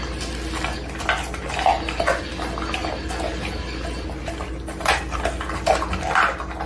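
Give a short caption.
Dog licking and gnawing at a whole raw chicken on the floor: irregular wet smacks and sharp clicks of teeth and mouth on the carcass.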